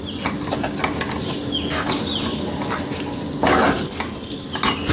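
Wooden spatula stirring and scraping thick atta halwa in a nonstick pan, with faint scrapes and clicks and a louder scrape about three and a half seconds in. Near the end a steady sizzle of the ghee-rich halwa frying in the pan sets in.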